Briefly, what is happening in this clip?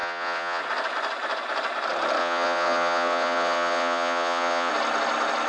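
CNC machining center milling the side of a metal block with a right-angle head, giving a loud, steady cutting noise with high ringing tones.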